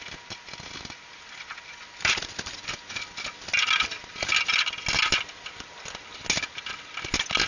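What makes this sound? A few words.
metal parts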